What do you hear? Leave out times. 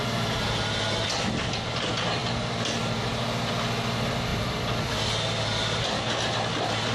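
Hydraulic excavator's diesel engine running steadily.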